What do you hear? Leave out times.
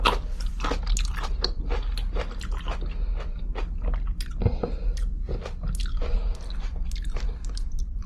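Green grapes being bitten and chewed close to a lapel microphone: many crisp crunches as the skins pop, between softer chewing.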